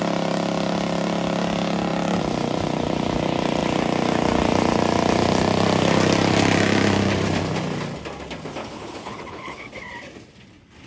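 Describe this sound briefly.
Chevy squarebody truck's engine running hard under load.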